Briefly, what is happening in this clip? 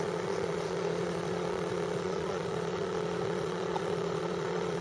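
A steady, unchanging mechanical hum with a low drone.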